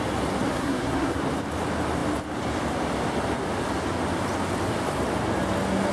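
Steady outdoor noise of a large crowd milling about, mixed with road traffic; no single sound stands out.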